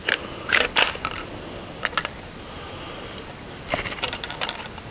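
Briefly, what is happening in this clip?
Footsteps crunching through dry fallen leaves and twigs in the forest undergrowth: scattered sharp snaps and crackles.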